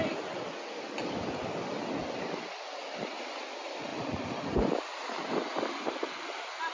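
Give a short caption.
Whitewater rushing down a concrete slalom channel, a continuous noise of rapids.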